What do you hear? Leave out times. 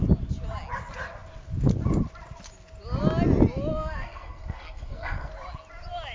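German shepherd barking in repeated bursts, worked up during Schutzhund protection (bite) work.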